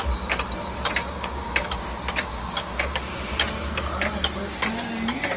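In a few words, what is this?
clock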